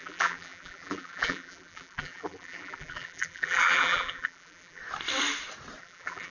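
Dog making short breathy noises: a few faint clicks, then a loud breathy burst about four seconds in and a softer one about a second later.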